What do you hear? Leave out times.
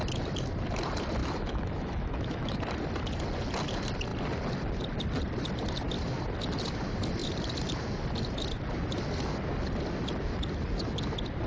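Wind rushing over the microphone of a bicycle-mounted camera on a fast downhill descent.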